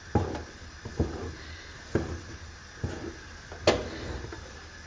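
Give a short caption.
Long wooden spoon stirring a thick sesame-and-hazelnut zrir paste in a large aluminium pot.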